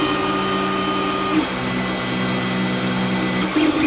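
Ender 3 3D printer's stepper motors whining in a few steady tones as the printer resumes the print. The pitch steps to a new set of tones about one and a half seconds in and again near the end.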